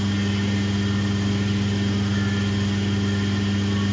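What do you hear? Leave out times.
Steady low electrical hum with a faint hiss underneath, unchanging throughout: mains hum in the recording.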